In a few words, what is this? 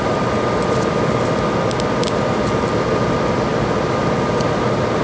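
fan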